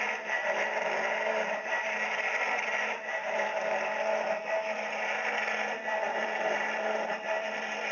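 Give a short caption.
CNC router spindle running with an end mill cutting a wooden cylinder as the rotary fourth axis turns it: a steady whine over a continuous cutting noise.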